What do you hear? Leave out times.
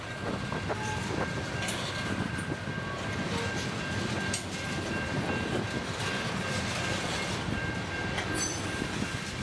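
A freight train's tank cars rolling steadily past, with a continuous rumble and irregular clacks from the wheels over the rail joints. A steady high ringing tone carries on throughout.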